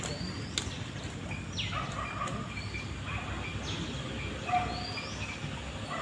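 Wild birds calling outdoors: short rising whistled notes repeated several times, with scattered chirps, over a steady low background rumble. A sharp click sounds just under half a second in.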